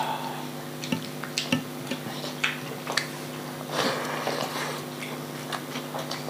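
Eating rice by hand: scattered soft clicks and smacks of chewing, with a brief rustle about three and a half seconds in as a handful goes into the mouth, over a faint steady hum.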